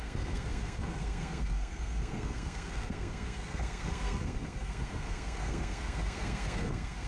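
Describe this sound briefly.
Wind buffeting the microphone of a camera on a racing bicycle moving at about 18–25 mph, a steady deep rumble.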